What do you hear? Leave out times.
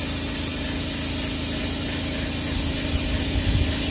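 Paint spray gun hissing steadily, with a steady low hum underneath.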